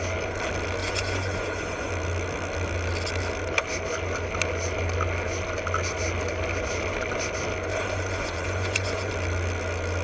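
Steady riding noise of a road bike picked up by a camera under the saddle: tyres rolling on asphalt and wind on the microphone, with a constant low rumble and a few sharp ticks from the bike or camera mount over bumps.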